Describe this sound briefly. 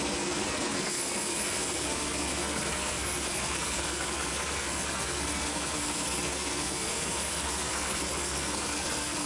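Band sawmill running with its steel blade cutting lengthwise through a large log, a steady mechanical drone and sawing noise.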